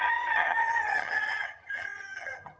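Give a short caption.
Gamecock rooster crowing.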